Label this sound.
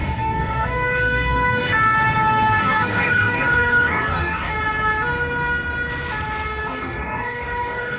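siren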